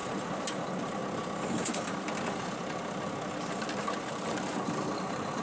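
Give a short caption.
Truck cab interior while driving: the engine running under steady road noise.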